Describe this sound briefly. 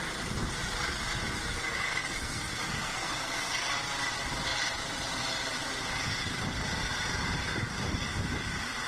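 Eurocopter EC135 helicopter climbing away after takeoff: twin turbines and rotors running with a steady high whine over a low rumble.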